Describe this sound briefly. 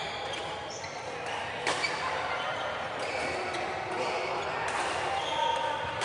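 Badminton rally.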